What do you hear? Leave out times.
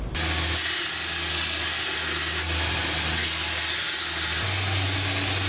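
Hot steel axe head quenched in a bucket of water, hissing in a few short bursts.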